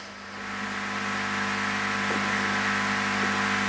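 Steady electrical hum with overtones under a rushing noise that swells from about half a second in, on a remote outdoor interview's audio line; the interviewee puts the noise and breakup on the line down to strong wind.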